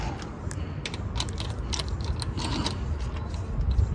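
Light, irregular clicks and taps of small metal parts and tools being handled while an engine is being assembled, several small clicks a second.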